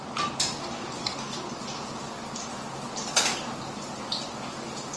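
Eating and drinking mouth sounds: scattered soft, wet clicks from chewing a donut and sipping from a can, with one sharper click about three and a half seconds in, over a steady low hum.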